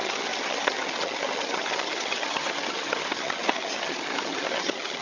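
A steady hiss with a handful of sharp clicks and ticks scattered through it.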